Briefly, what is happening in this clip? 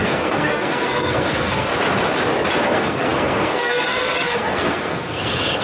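Norfolk Southern freight train's cars rolling past close by, wheels knocking and clicking over the rail joints under a steady rumble.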